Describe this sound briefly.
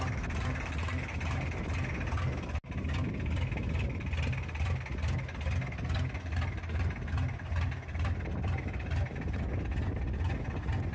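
Side-by-side buggy's engine idling steadily through a short, open vertical exhaust stack.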